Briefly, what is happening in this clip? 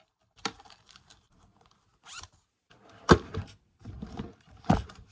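Stationery being handled and packed on a desk: pens and markers clicking and scraping as they go into a fabric pencil case, with short irregular knocks of items set down.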